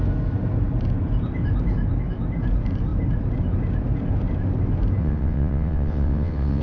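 Steady engine and tyre rumble heard inside the cabin of a car driving along a road. A quick run of short, evenly spaced high notes sounds over it from about a second in until past the middle.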